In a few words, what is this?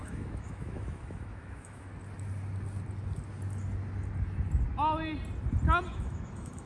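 voice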